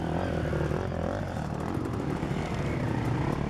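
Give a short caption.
Several enduro dirt bike engines running at a start line, revving up and down as riders pull away, the engine pitch rising and falling over a steady idle.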